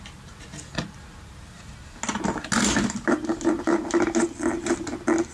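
Maine Coon cat pawing and scratching among small items in a drawer. A couple of faint clicks come first. From about two seconds in, a quick run of scrapes and clicks follows, with a louder knock about two and a half seconds in and a steady low drone under the later clicking.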